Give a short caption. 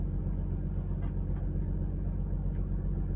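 A fishing trawler's diesel engine running steadily under way, a low rumble with a rapid, even pulse.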